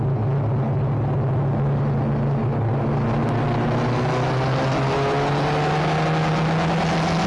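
A 1992 Toyota Celica GT race car's four-cylinder engine heard from inside the cockpit. It runs steadily at low revs, then slowly climbs in revs from about three seconds in.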